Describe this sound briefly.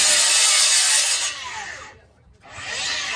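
DeWalt concrete saw cutting into a concrete wall, a loud steady grinding whine.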